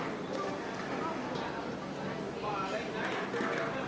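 Voices talking in a busy eatery, with a few knocks and clinks of metal ladles and bowls at the cooking station.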